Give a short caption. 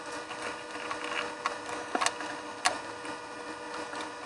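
Handling and fitting a bench power supply's heatsink board and metal chassis back together: irregular clicks and knocks of metal and plastic parts over a steady hum.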